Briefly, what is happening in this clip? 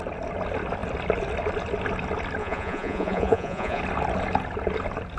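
Water gurgling and sloshing around a submerged camera, heard muffled underwater.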